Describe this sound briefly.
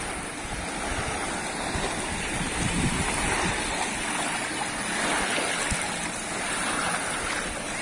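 Small waves lapping on a sandy reservoir shore.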